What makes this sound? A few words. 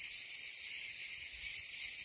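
insects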